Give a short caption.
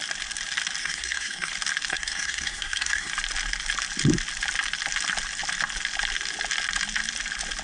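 Underwater sound on a coral reef, heard through a camera housing.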